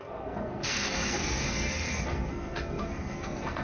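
A loud burst of compressed-air hiss, about a second and a half long, from a standing JR 115 series electric train, over a steady low rumble with a few clicks.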